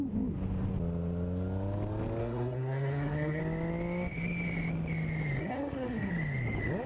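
Yamaha MT-09 Tracer's three-cylinder engine running through a newly fitted Giannelli full-system aftermarket exhaust while riding. It accelerates with the pitch climbing steadily for about three seconds, then revs up sharply and falls away twice near the end.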